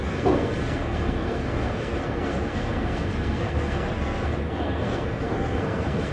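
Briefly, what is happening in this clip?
Steady low rumble of background room noise.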